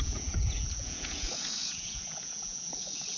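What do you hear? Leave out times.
Steady high-pitched insect chorus drone.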